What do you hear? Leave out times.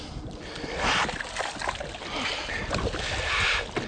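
A hooked mackerel tuna splashing and thrashing at the water's surface beside a boat, in irregular bursts.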